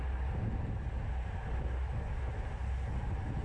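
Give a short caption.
Steady rush of wind over a bicycle-mounted action camera's microphone while riding at racing speed, with a heavy low rumble.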